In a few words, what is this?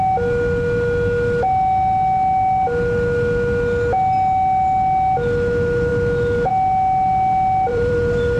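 crossing alarm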